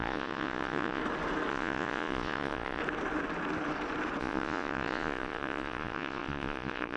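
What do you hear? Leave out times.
Hardtail e-bike riding a forest trail.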